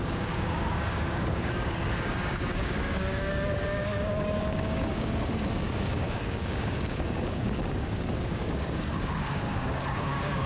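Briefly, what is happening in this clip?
Onboard sound of a two-stroke racing kart engine at race pace. The pitch climbs along each straight and drops off into the corners, over and over.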